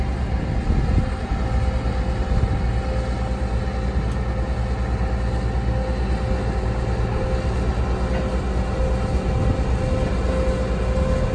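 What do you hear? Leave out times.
Engine of a rail track-maintenance machine running as it travels along the flatcar deck, a steady low rumble.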